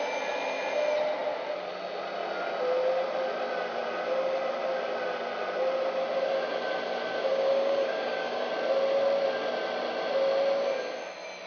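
Electric hydraulic pump of a 1/14 scale RC excavator whirring steadily under load, its whine rising and falling every second or so as the hydraulic cylinders work the boom and arm. It eases off and dips in pitch for a moment near the end.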